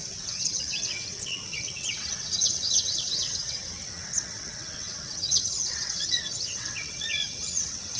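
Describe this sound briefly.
Birds calling in repeated bursts of rapid, high chirps over a low, steady background rumble.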